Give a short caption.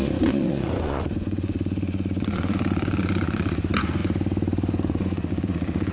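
Sport ATV engine heard up close from the rider's seat.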